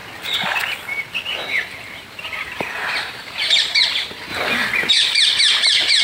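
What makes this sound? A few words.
bird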